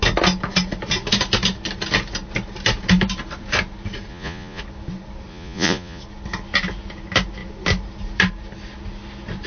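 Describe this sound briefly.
Hand work on an RV toilet bowl and its base: scattered clicks, clinks and knocks of hard parts being handled and fitted.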